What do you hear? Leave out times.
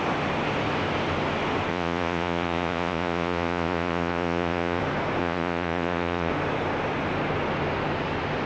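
Steady rushing noise over a low, steady hum from a container ship's machinery, heard on deck.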